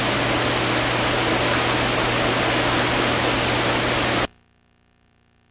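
Heavy rain falling steadily, an even hiss with a low steady hum beneath it, cutting off abruptly about four and a half seconds in.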